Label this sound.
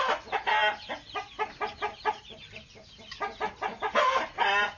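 bird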